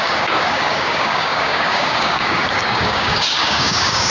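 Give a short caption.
Steady outdoor background noise of wind and distant road traffic.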